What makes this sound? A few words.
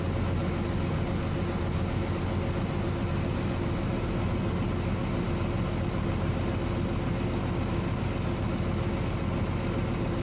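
bus engine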